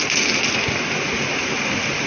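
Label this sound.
oil sizzling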